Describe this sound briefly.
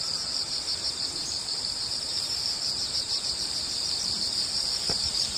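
Steady, high-pitched chorus of insects, a continuous shrill trill.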